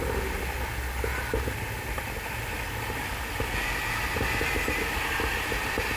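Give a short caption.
Airflow rushing over the microphone of a camera carried by a tandem paraglider in flight, a steady rumble with faint wavering whistles.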